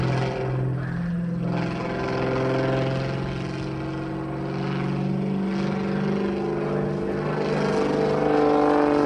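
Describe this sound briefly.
Aerobatic biplane's piston engine and propeller droning, the pitch rising and falling as the plane climbs and dives.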